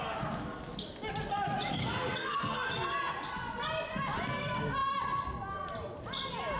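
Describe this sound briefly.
Basketball game sounds in a gymnasium: a ball bouncing repeatedly on the wooden court, with voices calling out through most of it, echoing in the large hall.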